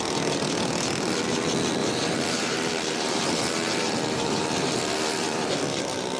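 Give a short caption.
Small gasoline engine of a power ice auger running steadily as it bores through lake ice, its pitch drifting slightly up and down under load.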